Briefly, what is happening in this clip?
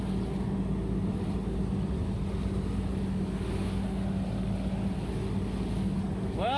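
Bass boat running at speed: a steady outboard motor drone mixed with wind and water rushing past the hull.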